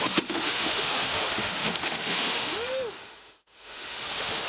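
Water splashing and pouring off a crab hoop net as it is hauled up over the side of a canoe, with wind buffeting the microphone and a sharp knock about half a second in. The sound fades out briefly about three and a half seconds in, then returns as open water and wind.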